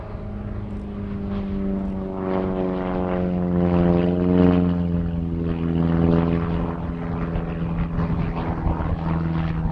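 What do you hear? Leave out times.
Valmet L-70 Vinka's four-cylinder piston engine and propeller droning overhead through aerobatic manoeuvres.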